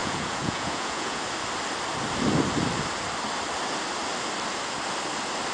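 A 60 m waterfall falling onto rocks into a river pool: a steady rush of water, with a brief gust of wind on the microphone about two and a half seconds in.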